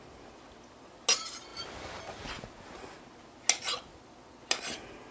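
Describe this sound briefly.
Kitchen knife cutting up shiitake mushrooms: about seven separate sharp taps of the blade coming down, spaced irregularly.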